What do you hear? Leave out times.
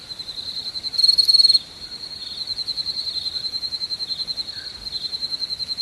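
Crickets chirping in repeated trains of rapid pulses at one high, steady pitch, with short gaps between trains.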